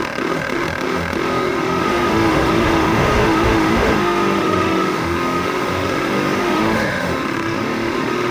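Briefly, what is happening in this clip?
Zongshen 150cc SOHC single-cylinder four-stroke engine running under way on a test ride, its revs rising and falling as the throttle is worked.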